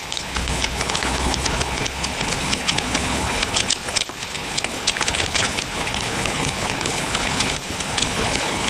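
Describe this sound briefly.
Paper book pages being turned and flipped by hand: a steady run of rustles and crisp flicks.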